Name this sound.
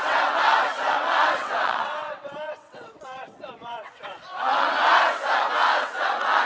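crowd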